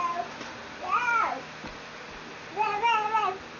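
A baby making high, drawn-out cooing sounds: three separate calls, the middle one rising and then falling in pitch.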